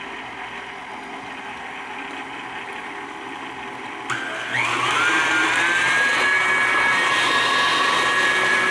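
KitchenAid Classic tilt-head stand mixer whipping a chocolate cake batter with its wire whip: a steady motor hum at low speed. About four and a half seconds in it is turned up, its whine rising in pitch and getting louder, then running steady at the higher speed.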